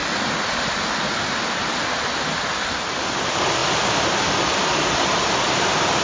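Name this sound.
creek rapids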